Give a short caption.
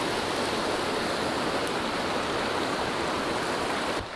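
Rushing water of a small rocky mountain trout stream.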